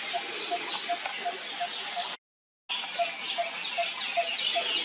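Outdoor tree-canopy ambience: a bird repeating a short, low, hollow note about two or three times a second, over a high, steady insect hiss. The sound drops out completely for about half a second midway.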